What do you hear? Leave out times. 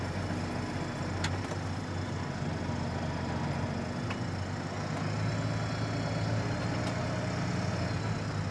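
Valtra T162e tractor engine running steadily under ploughing load, heard inside the cab, its note shifting a little as the load changes.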